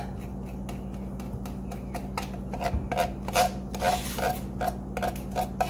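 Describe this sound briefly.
Metal spoon scraping and tapping inside a tin can of sweetened condensed milk, getting the last of it out.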